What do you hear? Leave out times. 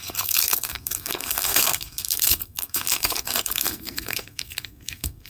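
A trading card pack's sealed wrapper crinkling and tearing as it is pulled apart along its seam by hand, with irregular crackles throughout.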